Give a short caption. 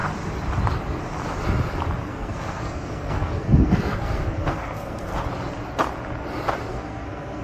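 A car passing along the street.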